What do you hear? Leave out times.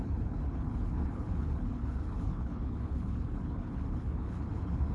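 Steady low rumble of a car driving along a country road, engine and tyre noise heard from inside the cabin.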